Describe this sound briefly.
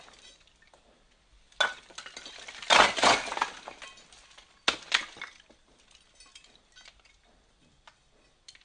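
Bricks being prised out of an old brick wall with an iron bar, clattering and clinking as they tumble down onto brick rubble.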